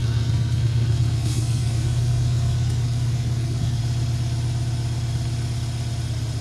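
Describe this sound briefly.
Mercedes-Benz CLS 500's V8 idling after a cold start, heard at the tailpipes. It is a steady, even exhaust note that gradually gets quieter.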